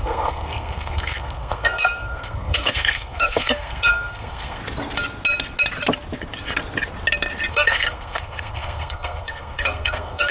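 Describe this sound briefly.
Irregular clinks of a utensil against a bowl as a vinaigrette is mixed, each with a brief ring.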